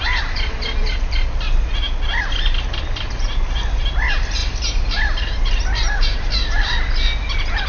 19:00 Berlin, Buch, Moorlinse - pond, wetland ambience